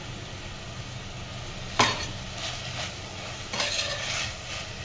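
Steel spoon stirring and scraping a sizzling vegetable mixture in an aluminium pressure cooker pan. There is a sharp knock of the spoon on the pot about two seconds in, followed by several scrapes.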